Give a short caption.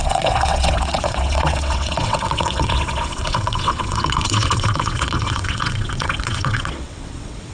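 Hot coffee poured in a steady stream into a ceramic mug, splashing and trickling, the pitch of the filling sound rising as the mug fills.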